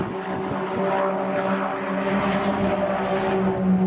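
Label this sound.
engine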